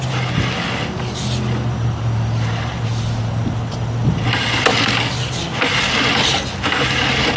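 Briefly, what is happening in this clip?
Sewer inspection camera's push cable being fed by hand down a cast iron drain line.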